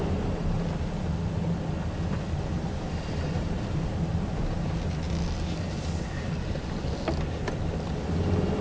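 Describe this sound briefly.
Interior cabin noise of a 2017 Honda Ridgeline's 3.5-litre V6 pickup driving slowly on snow-covered road: a steady low rumble of engine and tyres, with the engine note rising a little a couple of times.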